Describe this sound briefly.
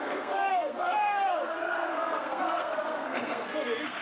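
Football crowd on the terraces, many voices shouting and chanting together.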